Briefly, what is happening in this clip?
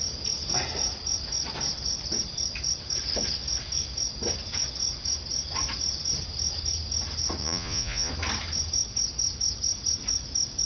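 A chorus of insects, likely crickets, chirping in a steady rapid pulse.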